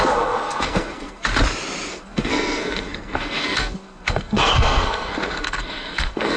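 A runner's heavy breathing, long noisy breaths every second or two, with sharp clicks of footsteps on the trail while climbing a long, steep hill.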